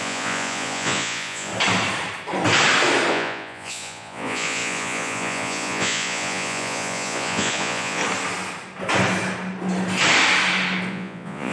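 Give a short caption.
Single-wire chain-link fence machine running: a steady motor hum.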